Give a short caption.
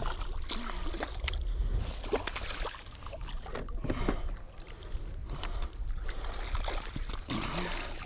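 Speckled trout splashing beside a kayak as it is scooped into a rubber landing net and lifted aboard, with scattered knocks and splashes against the hull. A steady low rumble of wind on the microphone runs underneath.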